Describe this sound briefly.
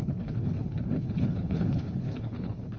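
Car driving on an unpaved dirt road, heard from inside the cabin: a steady low rumble of tyres and engine, with many small rattles and knocks from the rough surface.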